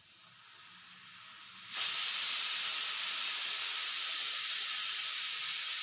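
Steam hissing steadily, building for about two seconds and then jumping suddenly to a loud, full blast.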